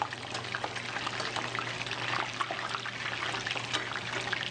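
Parboiled chicken pieces sizzling in hot oil in a stainless steel sauté pan: a steady hiss full of small crackles.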